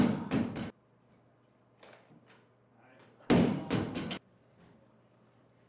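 Loaded barbell with rubber bumper plates dropped onto a wooden lifting platform, landing with a loud bang and bouncing a few times. A second drop follows about three and a half seconds later, just as loud.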